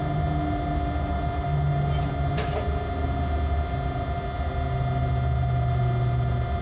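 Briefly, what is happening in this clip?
A locomotive running light, heard from inside its cab: a steady low rumble with a whine of several steady tones.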